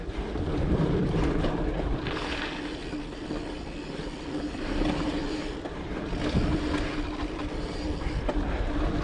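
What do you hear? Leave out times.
Mountain bike being ridden along a dirt trail: tyre and riding noise with wind rushing over the microphone, swelling as it picks up speed, over a steady hum.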